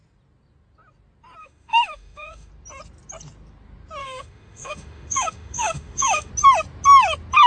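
Basset hound puppy whining: a run of short whimpers, each falling in pitch. It starts softly about one and a half seconds in and grows louder and quicker, to about two a second near the end.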